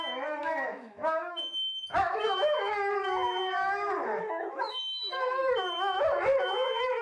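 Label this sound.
dog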